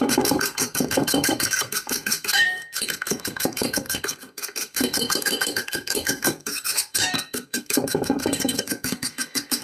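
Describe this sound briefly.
A metal fork whisking egg in an enamel bowl, clicking quickly and steadily against the bowl.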